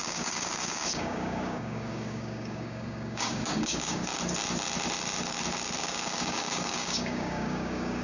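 MIG (wire-feed) welder arc crackling as steel parts are tack welded: a short weld that stops about a second in, then a longer one of about four seconds starting about three and a half seconds in. A steady low hum runs underneath.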